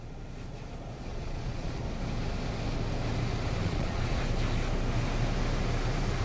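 Electric panoramic-roof sunshade of a Nissan Qashqai closing: a steady motorised hissing whir that builds over the first couple of seconds and then holds level.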